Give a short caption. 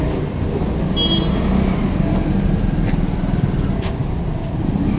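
Steady low rumble of street traffic.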